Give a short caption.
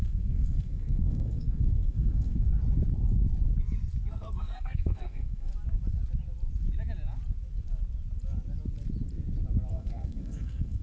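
Steady low rumble on the phone's microphone while walking on a dirt path, with footsteps and faint voices in the distance.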